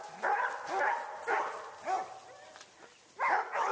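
Dogs barking in a loose series of short barks, with a lull in the middle and more barking near the end.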